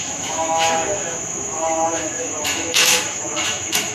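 Stick-welding arc being struck with an RD 260 electrode at about 80 amps: a sharp crackling burst about two and a half seconds in, then a few shorter crackles near the end as the arc catches.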